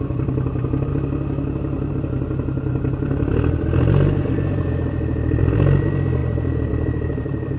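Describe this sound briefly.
Truck engine running and revving up and down several times.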